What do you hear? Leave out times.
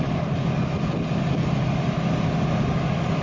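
Antique fire engines running steadily under load, their engines driving the water pumps that feed the hose streams.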